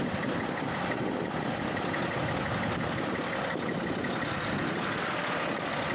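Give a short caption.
Caterpillar C15 Acert inline-six turbo diesel of a 2005 Kenworth T600 semi truck running.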